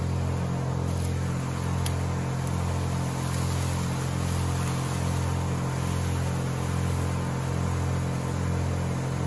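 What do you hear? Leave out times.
Wood chipper's engine running steadily at a fixed speed, with a slow regular pulse.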